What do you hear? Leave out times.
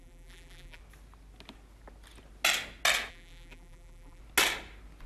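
10 m air pistols firing on a competition line.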